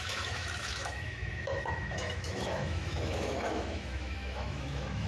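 Cookware being handled: a sharp clink about 1.5 s in and a longer clatter near 3.5 s, over a steady low hum.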